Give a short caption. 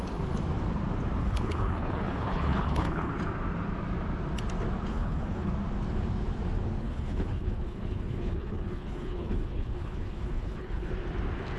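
Steady wind rush on a bicycle-mounted action camera's microphone during a ride, with road traffic swelling and fading a few times as cars pass.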